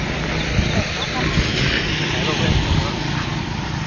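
A motorbike engine running steadily as it passes on a nearby dirt road, under a low rumble, with faint voices talking.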